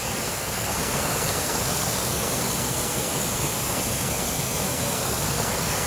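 A river pouring over a small waterfall into a pool: a steady, even rush of water.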